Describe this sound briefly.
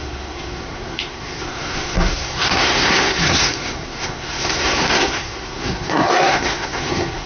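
Clothes and bags rustling as a backpack is packed by hand, with small clicks and clinks of handled objects.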